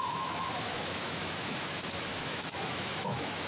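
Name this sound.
computer mouse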